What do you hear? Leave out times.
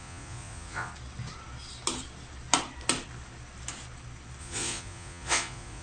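Metal spoon-spatula stirring chicken gizzards in a thick tomato and oyster sauce in a non-stick wok.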